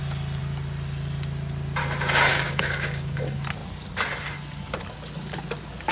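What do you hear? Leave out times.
Steady low mechanical hum of a running motor or engine.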